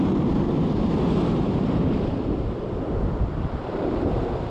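Two-metre swell breaking on a rocky shore: a steady rush of surf, with wind buffeting the microphone.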